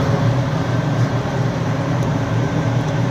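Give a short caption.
A steady low machine hum.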